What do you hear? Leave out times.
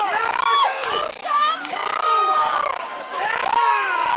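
Spectators cheering and yelling together as a youth football player breaks away on a long run, many voices overlapping.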